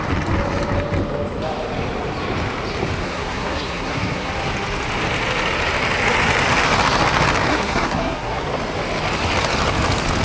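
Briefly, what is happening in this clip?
LEGO 9V train, the Santa Fe Super Chief, running on its plastic track: a steady rattling rumble of the wheels and the 9V motor, heard close up from a camera riding with the train.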